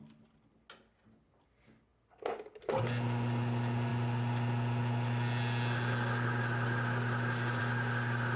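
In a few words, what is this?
milling machine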